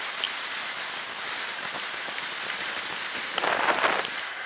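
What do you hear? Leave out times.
Steady rush of wind and rain noise on a camera mounted on a motorcycle riding fast on a wet motorway.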